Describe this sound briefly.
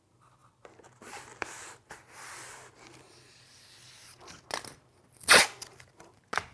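Foam core board and masking tape being worked on a workbench.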